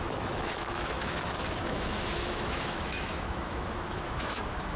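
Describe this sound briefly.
Shovelfuls of loose soil thrown into a small grave, each landing as a short crumbling rush, over a steady background hum.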